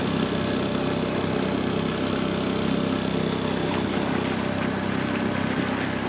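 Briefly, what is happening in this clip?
Small boat's outboard motor running steadily as the boat moves along the river.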